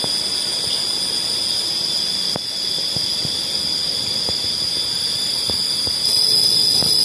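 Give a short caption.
Tropical woodland ambience: insects droning steadily at a high pitch.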